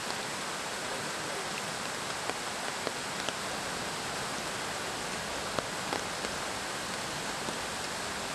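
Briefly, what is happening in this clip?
Heavy rain falling: a steady hiss with scattered sharp ticks.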